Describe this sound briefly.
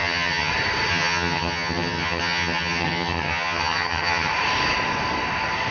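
Ilyushin Il-76's four turbofan engines running at low power as the freighter taxis: a steady rushing whine with high, unchanging tones over it.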